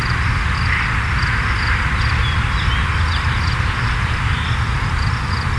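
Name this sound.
ambience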